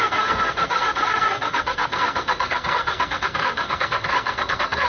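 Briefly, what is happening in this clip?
Mazda RX-8's rebuilt two-rotor Renesis rotary engine being cranked over by its starter on its first start after the rebuild, an even, rapid rhythmic pulsing without catching.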